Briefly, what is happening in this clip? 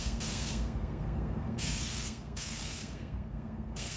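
Gravity-feed paint spray gun spraying red paint in bursts of hiss as the trigger is pulled and released again and again.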